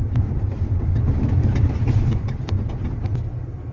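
Car engine and road noise heard from inside the cabin while driving slowly: a steady low rumble with a few faint ticks, easing slightly toward the end.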